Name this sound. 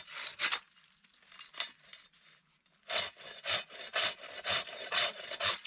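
hand saw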